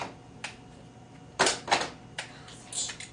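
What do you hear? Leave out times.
Irregular sharp clicks and clacks of dry-erase markers being handled, picked from the whiteboard tray and their caps worked off, while a marker that won't write is swapped.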